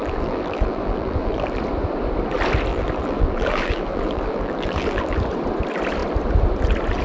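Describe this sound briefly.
Small river waves lapping on a gravel shore: a steady wash of water with frequent little splashes and ticks.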